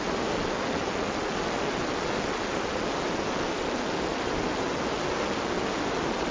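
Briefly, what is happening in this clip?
Monsoon-swollen cave river gushing: a loud, steady rush of water.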